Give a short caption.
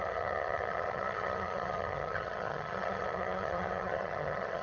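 Multirotor drone's electric motors and propellers whirring steadily, close to the on-board camera, with a high whine over a low rumble.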